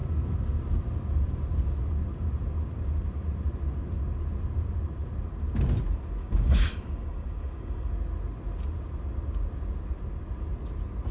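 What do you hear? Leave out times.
Steady low road and engine rumble inside the cabin of a moving car.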